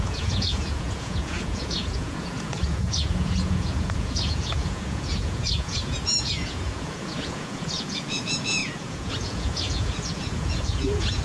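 Red-wattled lapwing calling: short, sharp, high notes come throughout. Louder ringing call notes come about six seconds in, and a quick run of them follows around nine seconds, falling in pitch at the end.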